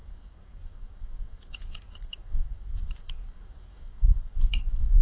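Sharp computer keyboard key clicks, a quick cluster of several about two seconds in, a couple more around three seconds and one near the end. Under the last second or so runs a low rumble.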